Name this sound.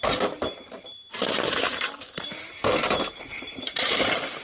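masonry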